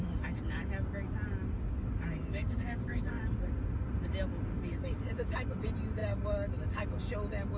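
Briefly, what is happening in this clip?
Steady road and engine noise of a moving car heard inside the cabin, a constant low rumble under women talking.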